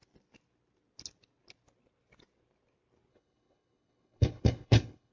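Spatula stirring a stew in a pot with a few faint scrapes, then three sharp knocks of the spatula against the pot close together about a second before the end.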